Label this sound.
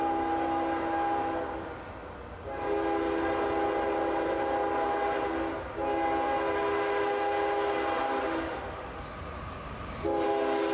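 train horn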